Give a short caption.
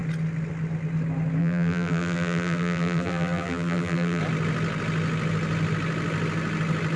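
40 kVA diesel generator set running at a steady speed, the engine and alternator giving a loud, constant drone with a strong low hum.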